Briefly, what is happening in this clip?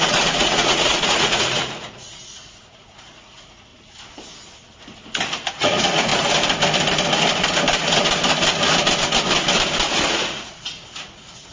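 Chain-link fence weaving machine running as it weaves wire into mesh.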